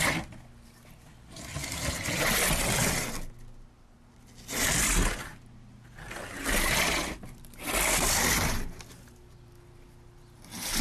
scraping-sandy
A sandy, scraping sound I used in one of my audiobooks. Do what you want with it.